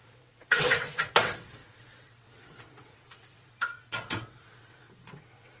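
Filled glass canning jars being set down into an aluminum pressure canner, knocking against the canner and rack. There are two knocks about half a second in and a quick run of three around three and a half seconds in.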